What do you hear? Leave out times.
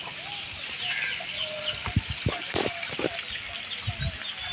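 Chickens clucking, with higher, shorter chirps among them, over a faint steady haze.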